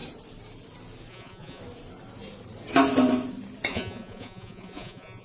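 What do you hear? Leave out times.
Steel slotted skimmer scraping and clinking against a steel kadai and steel bowl as fried pakoras are lifted out of the oil, with several sharp clatters.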